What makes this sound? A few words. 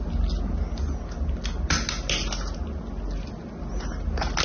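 handling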